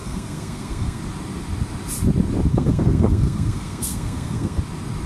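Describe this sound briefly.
Southern Class 455 electric multiple unit pulling away, its traction motors whining in several tones that climb in pitch as it accelerates, over a heavy rumble of wheels on the rails.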